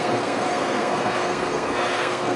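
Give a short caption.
Wet/dry shop vacuum running steadily while its hose is swept across the floor, a loud rushing of air with a thin motor whine.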